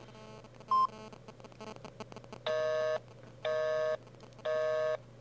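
Telephone busy signal: a short beep about half a second in, then four half-second tone pulses about once a second. The number dialled is not getting through.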